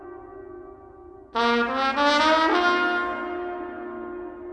rijeka, d404, tunel, trumpet, reverberation